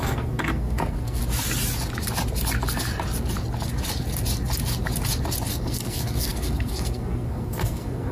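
Precision screwdriver driving small screws into a laptop's plastic bottom case: faint, irregular ticks and scrapes of the bit turning in the screw head, over a low steady hum.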